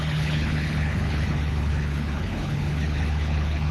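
Passenger ferry's engine running steadily under way, a low, even hum heard from on board.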